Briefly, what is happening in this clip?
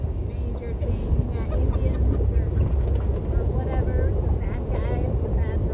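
Steady low rumble of a vehicle driving along a dirt road, heard from inside it.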